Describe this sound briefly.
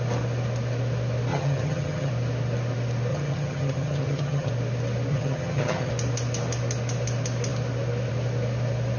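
Kimchi fried rice sizzling steadily in a nonstick frying pan over a gas flame, over a steady low hum.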